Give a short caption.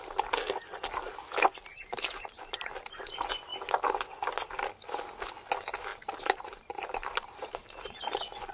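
Close-up eating sounds: rice and meat curry mixed by hand on a banana leaf and chewed, a steady run of wet clicks and smacks.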